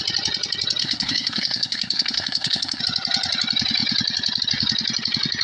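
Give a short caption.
Single-cylinder diesel engine of a two-wheel hand tractor running steadily under load as it pulls through rice-paddy mud, with fast, even firing pulses.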